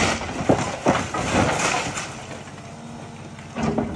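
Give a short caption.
Wooden house roof and wall being torn apart by an excavator bucket.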